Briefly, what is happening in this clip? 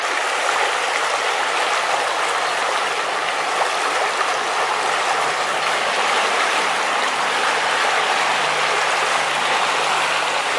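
Shallow river water running steadily over stones in a riffle, an even rushing sound.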